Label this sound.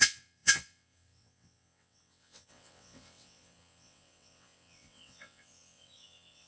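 knocking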